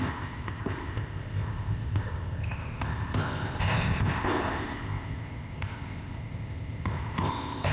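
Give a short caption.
Racquetball ceiling shots: the ball smacked by the racquet and rebounding off the ceiling, front wall and hardwood floor of an enclosed court.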